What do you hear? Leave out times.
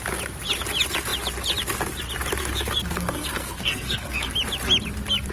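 A basketful of newly hatched Pekin ducklings peeping constantly.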